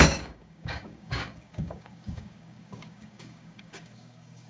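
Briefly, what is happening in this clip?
A series of knocks and thumps.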